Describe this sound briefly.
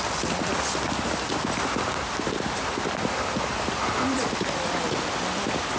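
Footsteps of a person walking on a paved path.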